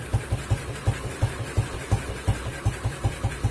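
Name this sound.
motorcycle engine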